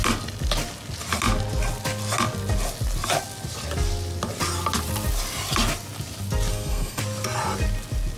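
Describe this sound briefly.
Semolina toasting in melted butter in a non-stick frying pan, stirred with a slotted spatula: the spatula scrapes and taps irregularly against the pan over a soft sizzle.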